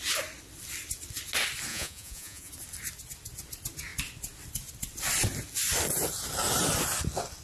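Soft rustling and light clicks of a hand and fabric moving over a blanket, busier and louder for a couple of seconds past the middle.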